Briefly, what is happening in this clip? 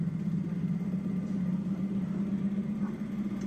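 Suzuki DF 9.9BS two-cylinder four-stroke outboard motor running steadily in forward gear on a test run.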